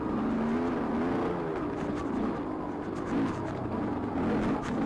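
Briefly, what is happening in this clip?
TM 300 two-stroke dirt bike engine running on and off the throttle, its pitch rising and falling again and again as the rider accelerates and backs off, over a steady rushing noise.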